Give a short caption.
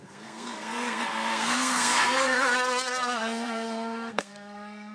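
Renault Clio R3 rally cars' 2.0-litre four-cylinder engines at high revs, several passes cut together.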